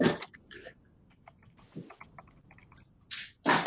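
Used Disston hacksaws being gathered up and lifted off a workbench: their metal frames clatter together in a loud burst at the start and again near the end, with a run of small sharp clicks and knocks in between.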